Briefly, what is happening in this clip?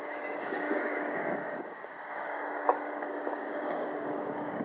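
Piper PA-28 Cherokee's single piston engine and propeller running at takeoff power, heard from far off.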